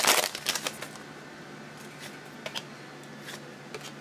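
Foil trading-card pack wrapper crinkling as the pack is opened, for about a second, then quieter handling with a few faint clicks as the cards are pulled out.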